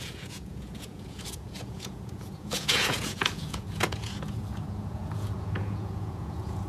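Paper pages of a spiral-bound sketchbook rustling as they are handled and turned: a few soft rustles, then a louder flurry of rustling and small ticks a little before halfway, over a faint low hum.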